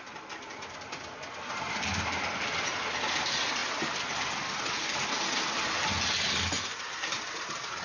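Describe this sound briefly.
LEGO 12-volt electric train running on plastic track: a steady motor whir under a rapid clatter of small clicks from the wheels and track.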